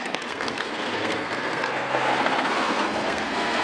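Road traffic passing close by: tyre noise with an engine hum that comes in about halfway and swells toward the end as a truck approaches.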